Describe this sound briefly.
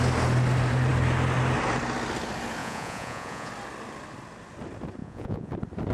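Vintage open-top double-decker bus engine running steadily as the bus passes and pulls away, fading into the distance.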